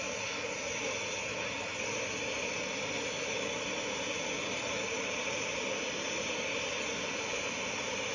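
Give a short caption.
Oxygen-propane glassworking bench torch burning with a steady, even rush of gas, its flame in use for shaping glass.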